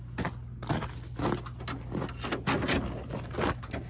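Irregular clicks and light metallic knocks from a hand tool being worked at a 1993 Jeep Cherokee XJ's hood release, tugging at the release cable because the release handle won't open the hood.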